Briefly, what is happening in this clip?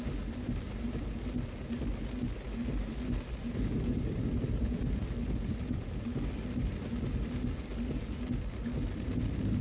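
Heavy rain falling on a car's roof and windshield, heard inside the cabin as a dense, steady, low patter.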